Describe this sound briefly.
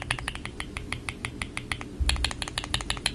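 Gateron Pro Glory Red linear switch in a switch tester, pressed fast and over and over under an ABS keycap: a quick run of light plastic clacks as the switch bottoms out and returns, tested for spring ping.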